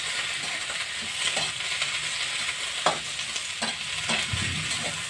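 Mixed vegetables sizzling in hot chicken oil in a metal wok as a spatula stirs and tosses them. A few sharp knocks and scrapes of the spatula against the wok stand out in the second half.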